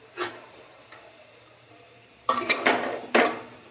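A spatula clattering and scraping against a karai as browned fried onions are lifted out of the oil, with a quick run of metallic clinks and knocks about two and a half seconds in.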